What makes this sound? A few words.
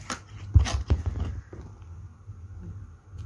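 handling noise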